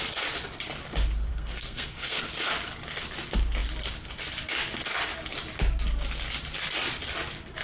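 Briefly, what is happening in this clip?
Metallic foil trading-card pack wrappers crinkling and tearing as packs are ripped open by hand, in repeated bursts, with cards shuffled and laid on a table.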